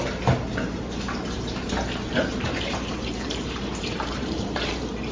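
Kitchen faucet running a steady stream of water into a glass bowl in a stainless steel sink as a salmon fillet is rinsed, with a few light clicks and splashes.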